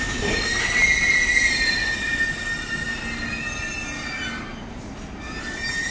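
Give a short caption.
JR East E491 series 'East i-E' inspection train pulling slowly into the platform and braking to a stop.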